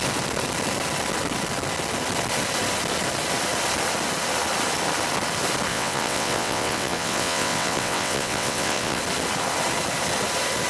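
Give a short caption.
AH-64 Apache helicopter's turbine engines running steadily, a constant whine over an even rush of noise, with no gunfire or rocket shots.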